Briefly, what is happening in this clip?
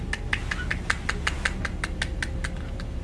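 Light, rapid clicking as a foil powder pack of phosphate reagent is tapped and flicked over a glass sample vial to shake the powder in.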